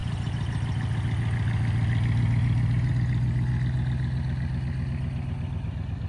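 Heavy diesel engine of a three-axle dump truck running as the truck rolls slowly past, a low steady hum that swells to its loudest about two seconds in and then fades.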